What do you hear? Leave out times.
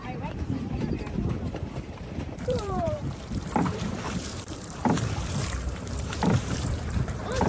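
Wind buffeting the microphone over splashing water from a moving pedal boat.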